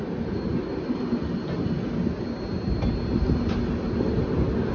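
Steady, dense rumble of train wheels on rails as a passing express train's coaches run close by on the adjacent track, with a few faint clicks.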